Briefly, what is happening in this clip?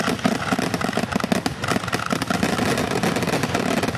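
Aerial fireworks going off in rapid succession: a continuous barrage of sharp bangs and crackling with no pause.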